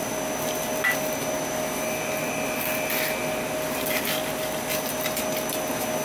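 Knife slicing raw tuna on a wooden cutting board: faint scattered ticks, with one sharp click about half a second in, over a steady hum.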